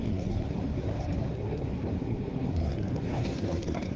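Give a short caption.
Steady low background rumble.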